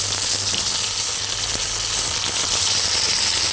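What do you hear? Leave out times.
A whole chicken sizzling in hot fat in a deep pot after browning, a steady frying hiss with a few faint clicks.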